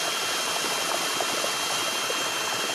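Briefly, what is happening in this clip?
An 18-volt cordless drill running flat out as an improvised boat motor, driving a propeller on an extension shaft.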